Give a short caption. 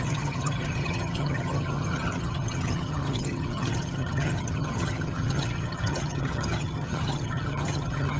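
Soapy wash water from a Consul top-load washing machine's drain hose pouring in a steady stream into a laundry tub and running to its drain, as the machine empties its wash cycle, with a low steady hum underneath.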